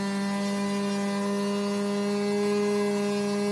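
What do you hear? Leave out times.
RC model airplane engine running at a steady high speed on the ground.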